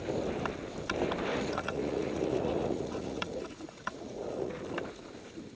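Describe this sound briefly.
Snowboard carving through deep powder snow: a rushing, hissing swish that swells with each turn, with scattered sharp clicks throughout.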